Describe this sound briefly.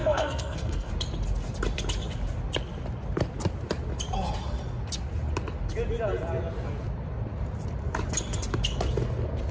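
Tennis balls struck by rackets and bouncing on a hard court during doubles rallies: short sharp pops at irregular intervals over a steady low rumble, with brief faint voices now and then.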